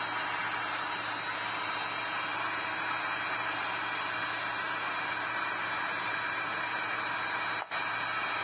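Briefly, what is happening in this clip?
Heat gun running steadily, its fan blowing with an even rushing noise and a low hum, while it shrinks clear heat-shrink tubing over a battery pack.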